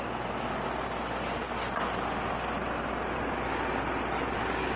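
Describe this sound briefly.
Mack fire pumper's engine running as the truck drives slowly past, a steady noisy sound.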